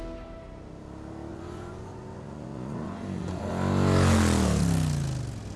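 Quad bike (ATV) engine approaching, revving and passing close by. It is loudest about three and a half seconds in, and its pitch drops as it goes away.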